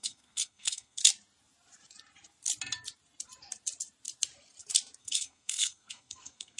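Kernels being shelled by hand off a fresh maize cob, giving irregular sharp clicks and snaps several times a second as they break away and drop into the pan, with a louder rustle about three seconds in.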